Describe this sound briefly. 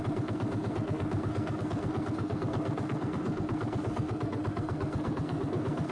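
Small fishing boat's engine running steadily close by, a loud, even, fast-pulsing chug.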